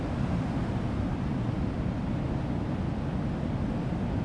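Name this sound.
ocean waves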